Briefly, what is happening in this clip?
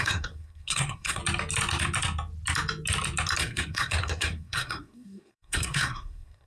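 Computer keyboard being typed on in quick runs of keystrokes, broken by short pauses, as code is entered.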